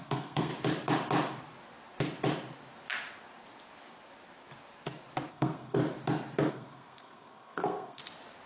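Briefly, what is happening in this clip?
Sharp metallic clicks and light taps of a thin steel pin working against small brass parts on a metal plate, in runs that quicken and get louder, with a few single clicks between.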